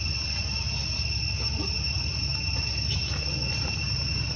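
Steady insect chorus, crickets or similar, holding a continuous high trill without a break, over a low background rumble.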